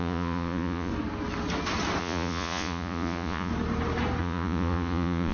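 JCB backhoe loader's diesel engine running steadily, with a few sharp knocks from the machine at work.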